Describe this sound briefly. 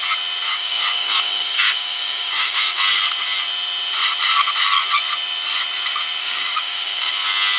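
A turning tool cutting into a spinning silver maple blank on a wood lathe.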